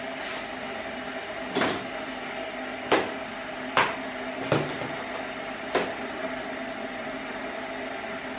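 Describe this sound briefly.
Plastic plate and toys knocking and clattering on a plastic high-chair tray as a baby handles them: a dozen or so scattered sharp knocks.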